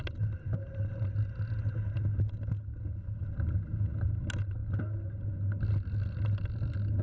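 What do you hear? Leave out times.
Mountain bike ridden along a sandy dirt trail: tyres rolling over the dirt with a steady low rumble of wind on the camera's microphone.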